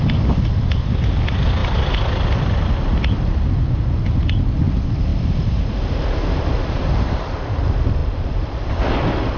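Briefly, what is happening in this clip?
Car driving along a street: steady low road and engine rumble with wind buffeting the microphone, and a few faint clicks.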